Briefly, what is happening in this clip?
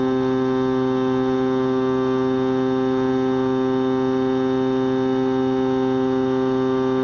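X-8 FPV flying wing's motor and propeller running at steady cruise throttle, heard from the onboard camera: a constant, even-pitched drone with a light hiss of rushing air.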